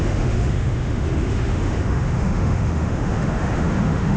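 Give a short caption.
Loud, steady rush of wind buffeting a body-mounted camera's microphone during wingsuit flight. The noise is even and unbroken, heaviest in the low end.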